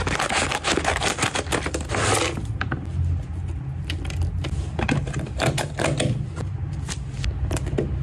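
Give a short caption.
Plastic and foil snack packaging crinkling and rustling as it is handled and set into a clear plastic storage container.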